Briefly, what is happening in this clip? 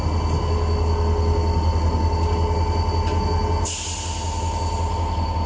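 Diesel locomotives rolling slowly past at close range, their engines and running gear making a steady low rumble.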